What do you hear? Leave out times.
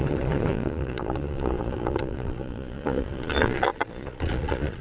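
Garbage truck's engine running close by.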